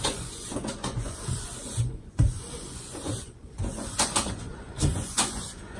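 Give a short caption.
Hands sliding over and smoothing a large diamond painting canvas with its plastic cover film, rustling and crinkling the film and canvas against the wooden table, with a few short knocks between.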